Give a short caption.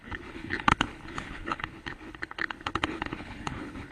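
Double-bladed paddle stroking an inflatable kayak through the water.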